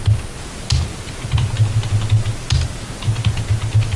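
Typing on a computer keyboard: a quick run of keystrokes with two louder, sharper key presses, about a second in and past the middle, as shell commands are entered.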